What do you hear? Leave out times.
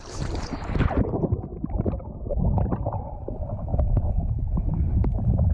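Water splashing around a camera at the surface.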